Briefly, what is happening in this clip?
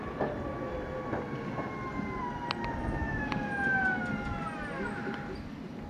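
Tatra K2P tram's TV Progress traction equipment singing as the tram brakes into a stop.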